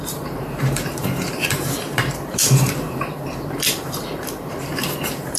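A person chewing a mouthful of food with the mouth closed, faint, with a scatter of small wet clicks and smacks.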